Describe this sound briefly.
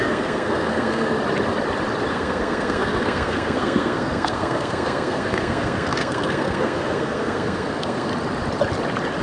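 River water running steadily through the gorge, heard from a kayak on the water: an even rushing sound with a few faint clicks.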